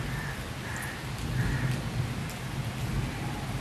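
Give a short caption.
Steady rain falling outside, a soft even hiss, with a bird calling in several runs of three or four short repeated calls.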